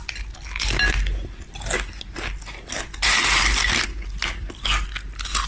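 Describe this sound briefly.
Potato chips being bitten and chewed close to the microphone.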